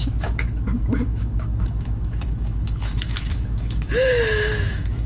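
Pokémon trading cards being flipped and slid through the hands, a run of light, quick clicks of card stock. A short vocal groan with falling pitch comes about three and a half seconds in and is the loudest sound.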